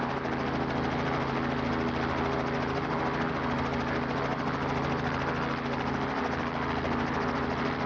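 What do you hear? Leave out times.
Robinson R44 helicopter running steadily on the ground: the piston engine and main and tail rotors turning at an even speed, with a constant, unchanging drone.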